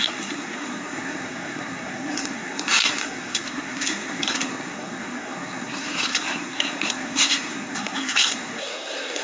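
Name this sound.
paper handling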